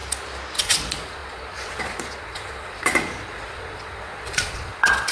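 Kitchen knife cutting through raw unpeeled potatoes held in the hand, with scattered sharp clicks and a few metallic clinks with a short ring against a steel bowl, the loudest two near the end.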